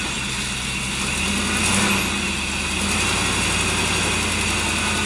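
Rock-crawling K5 truggy's engine running at low revs while the rig works up a rock ledge, swelling briefly at the start and again about one and a half seconds in as the throttle is bumped.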